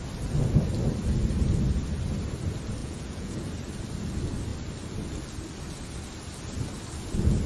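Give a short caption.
Thunderstorm: steady rain with rolling thunder.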